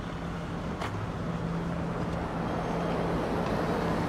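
Town street ambience with road traffic: a car's tyres on the road, growing louder toward the end, over a steady low hum, with a couple of faint clicks.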